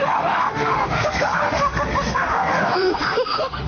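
Small dog barking rapidly, several short barks a second.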